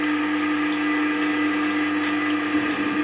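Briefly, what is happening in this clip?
Record Power WG250 wet stone sharpening system's electric motor running with a constant, steady hum.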